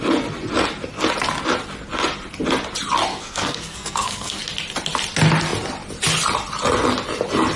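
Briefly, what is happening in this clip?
Close-up crunching of frozen ice being bitten and chewed, with dense irregular crackles and snaps in quick clusters. First it is a hard slab of crystalline coloured ice.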